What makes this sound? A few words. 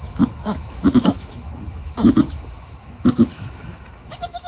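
goat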